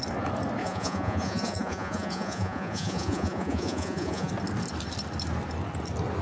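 A small dog's collar and leash hardware jingling lightly and irregularly as she walks, over steady outdoor background noise.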